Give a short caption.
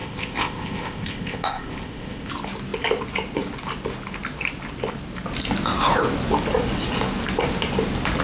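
Close-miked eating of spicy noodles in broth: slurping, chewing and sipping, with a metal fork and a wooden spoon tapping and scraping a ceramic bowl. It opens with a loud slurp of noodles.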